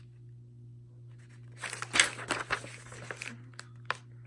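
A large printed paper sheet rustling and crinkling as it is handled, starting about two seconds in, with a few light ticks near the end, over a steady low hum.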